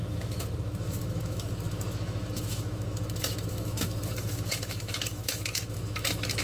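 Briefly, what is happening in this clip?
Plastic packaging and bubble wrap crinkling and crackling as kitchen tools are unwrapped by hand.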